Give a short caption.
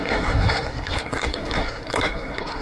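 Airsoft electric rifle (AEG) gunfire in rapid bursts.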